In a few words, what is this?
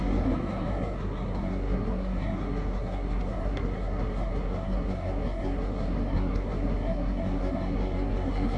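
diesel locomotive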